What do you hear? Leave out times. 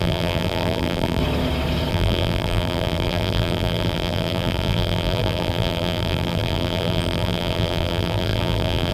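Flight Design CTSW's Rotax 912 four-cylinder engine running steadily at taxi idle, propeller turning.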